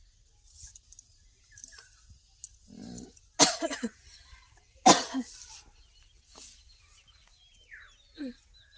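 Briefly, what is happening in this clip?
Birds calling and chickens clucking around a village yard.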